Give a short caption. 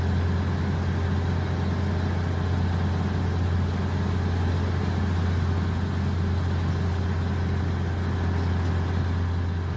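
Diesel passenger train heard from an open carriage window. Its engine runs with a fast pulsing beat.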